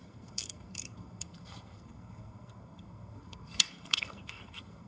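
Utility knife blade scraping and clicking against the interlocked metal armor of TECK cable while its gray plastic jacket is cut and pried off: irregular sharp scrapes, the loudest a little under four seconds in. A steady low hum runs underneath.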